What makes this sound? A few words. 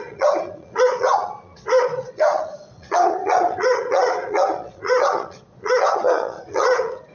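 dog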